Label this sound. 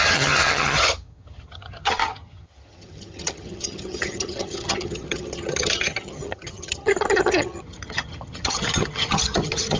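power tool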